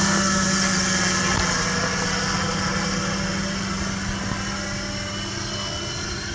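Hexacopter drone's six rotors humming steadily as it flies off toward its waypoint, fading slowly as it moves away. A sharp click about one and a half seconds in.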